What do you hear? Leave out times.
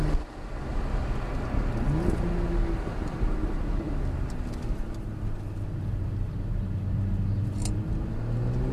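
BMW M2's turbocharged straight-six engine running under way with road noise, mostly holding steady revs.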